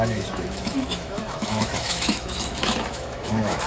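Small plastic pump fittings and suction cups clicking and clattering as they are handled and set down on a plastic storage-tote lid, with low voices talking under it.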